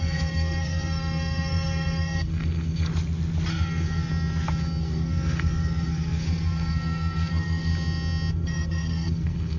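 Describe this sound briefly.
Backpack electrofishing shocker with a steady low electrical hum.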